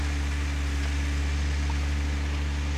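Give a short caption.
New Holland 6050 tractor's diesel engine running steadily under load, pulling a four-furrow plough: a constant deep hum with no change in pitch.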